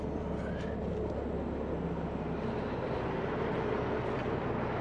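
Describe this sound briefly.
Heavy wrecker's diesel engine running steadily to drive its hydraulics while the underlift control levers are worked.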